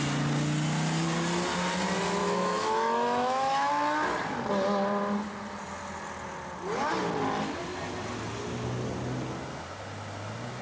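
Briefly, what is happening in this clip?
Lamborghini Gallardo V10 exhaust under hard acceleration: the engine note climbs steeply in pitch, drops back, and after a quick rev climbs again in one long pull.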